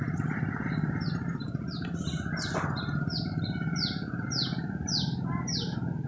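A bird calling a repeated series of short, high, falling chirps, about two a second, over a steady low hum.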